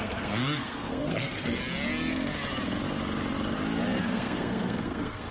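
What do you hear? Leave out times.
Off-road dirt bike engine heard from the bike itself, revving up and down repeatedly under throttle while riding a snowy gully.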